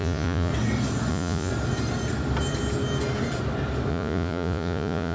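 Dubai Tram, an Alstom Citadis, running along its track, heard from inside the car: a steady low rumble.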